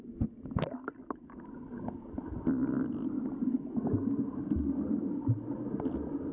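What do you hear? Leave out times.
Muffled underwater sound of water moving around a submerged camera while snorkeling.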